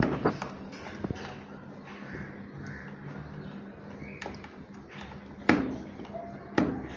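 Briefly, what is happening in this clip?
Screwdriver and plastic wire connectors clicking and knocking against an LG washing machine's control board as tight connectors are pried off: a scatter of short sharp clicks.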